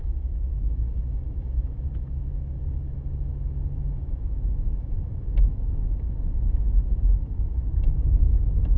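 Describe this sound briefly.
A car driving at low speed: steady low engine and road rumble, heard from on board.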